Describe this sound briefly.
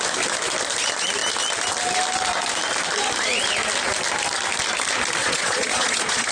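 A small group of people applauding steadily, with voices calling out over the clapping.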